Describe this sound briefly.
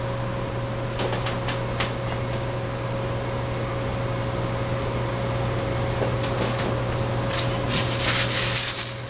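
A spoon clinking and scraping on a ceramic plate as chicken breasts are pressed into and covered with a breadcrumb coating. Scattered short clicks and scrapes.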